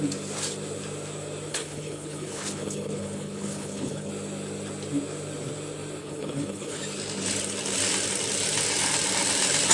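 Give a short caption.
Industrial sewing machine's motor running with a steady low hum and a few light clicks as the trim is positioned.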